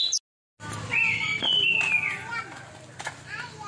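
Outdoor ambience with high chirping bird calls over a low steady hum, and a single sharp crack about one and a half seconds in. A brief high sound at the very start cuts off abruptly into a moment of silence.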